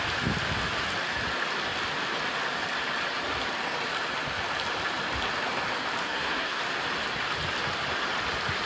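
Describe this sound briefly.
Muddy floodwater running along a street, a steady rushing hiss.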